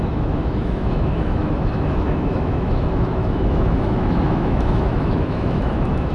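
Steady low rumble of city traffic and street ambience, an even noise with no distinct events.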